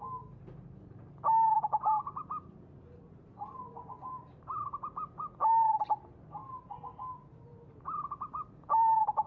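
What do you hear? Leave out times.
Zebra dove (perkutut) cooing.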